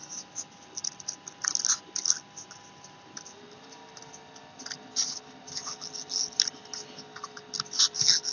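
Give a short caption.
Scissors cutting around a small paper butterfly: a run of short, irregular snips and paper crackles. A faint steady hum lies underneath.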